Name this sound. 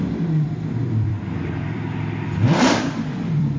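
car engine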